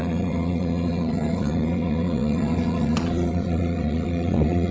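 Forklift running with a steady low hum. A couple of light knocks come near the end.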